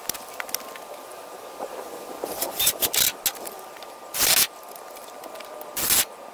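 A red-handled hand tool worked on a homemade wooden coop door: about five short, sharp snaps, starting about three seconds in and coming irregularly, with quiet between them.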